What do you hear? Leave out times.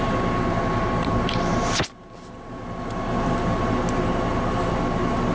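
Steady background hum made of several even tones, with a few faint light clicks from a metal compressor valve plate and reed being handled.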